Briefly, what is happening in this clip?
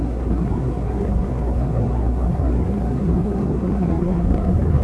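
Car interior noise while driving: a steady low rumble of engine and tyre road noise heard from inside the cabin.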